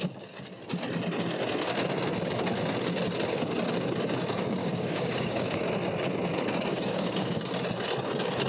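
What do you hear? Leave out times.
Switchback wooden roller coaster train running on its track.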